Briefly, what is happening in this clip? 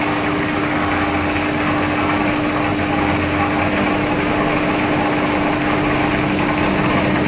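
Aquarium pump running: a steady hum with one constant tone, over a bubbling, running-water noise.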